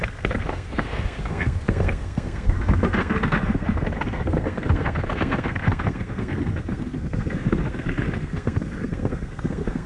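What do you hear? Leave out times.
Horses galloping, a dense rapid drumming of hoofbeats mixed with crashing brush, over an old optical soundtrack's hiss.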